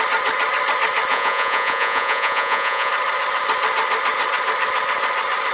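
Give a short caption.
Small metal shaper running, its ram stroking back and forth as the tool cuts rack teeth into a metal bar, a steady mechanical clatter.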